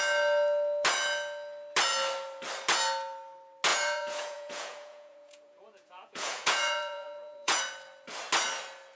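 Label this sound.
revolver gunshots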